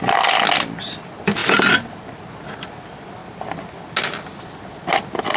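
Small metal screws clinking and clattering together in about five short bursts, the longest in the first second, as the handful of microwaved screws is moved about on a hard floor.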